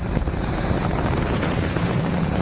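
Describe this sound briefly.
Quadcopter motors and propellers running in flight, heard from a camera carried on the drone.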